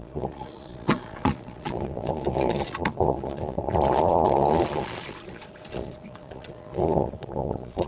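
Wind buffeting the microphone and water against a bass boat's hull, with scattered sharp clicks and knocks from rod and landing-net handling while a bass is played and netted. A louder rush of noise swells about three and a half seconds in and lasts a second or so.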